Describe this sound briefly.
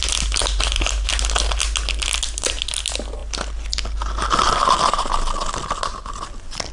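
Close-up crunching of small hard candies.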